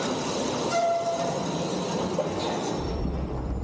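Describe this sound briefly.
Recreated ore-mill machinery noise from a sound-and-light show: a steady din of the conveyor and jaw crusher working ore.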